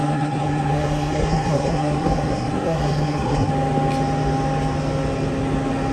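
Steady machine hum: several fixed tones over an even hiss, unchanging throughout.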